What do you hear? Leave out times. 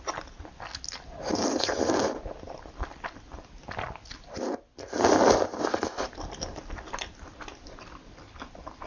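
Close-miked eating sounds of a person chewing broccoli, with a rapid run of small crisp crunches.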